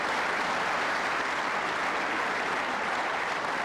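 Large audience applauding steadily and loudly, a dense even clatter of many hands clapping.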